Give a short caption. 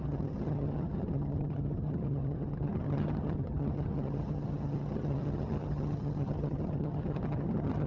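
Loud, steady wind buffeting a camera's microphone during a skydive, from the slipstream at the open aircraft door through freefall. It is a dense rush heaviest in the low end, with brief stronger gusts every so often.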